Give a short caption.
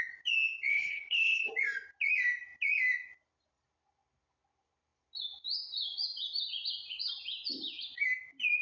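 Caged sabiá-gongá singing in runs of short, clear repeated notes.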